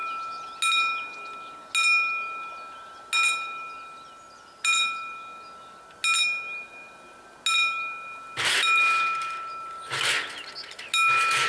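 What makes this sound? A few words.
crossing bell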